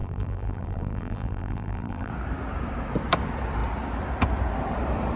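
Steady outdoor street noise with a low rumble of traffic, and two sharp clicks about three and a half and four and a half seconds in.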